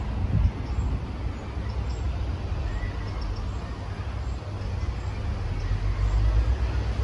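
Wind buffeting the microphone, a low uneven rumble that grows stronger near the end, with faint bird chirps over it.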